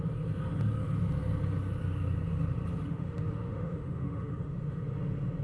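Steady low rumble, swelling a little between about one and three seconds in.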